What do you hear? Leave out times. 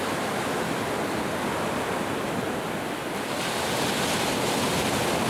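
North Sea surf washing onto the beach, a steady rushing with wind mixed in.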